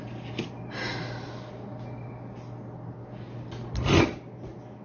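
A steady low hum with a faint click and a soft rustle early on, then one loud, short breath about four seconds in.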